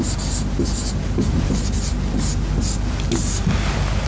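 Chalk writing on a chalkboard: a series of faint, short scratching strokes and light taps as the letters and number are written.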